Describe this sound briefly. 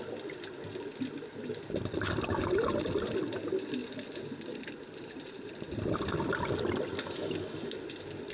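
Scuba diver's regulator breathing.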